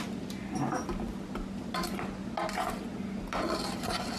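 Metal spoon clinking and knocking against a saucepan as syrup-soaked fried sweets are stirred and scooped, with a few sharp knocks between about one and a half and three and a half seconds in.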